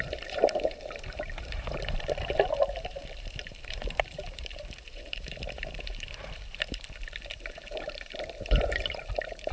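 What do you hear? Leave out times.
Muffled water noise heard from under the surface: irregular sloshing and swirling, with a few dull thumps.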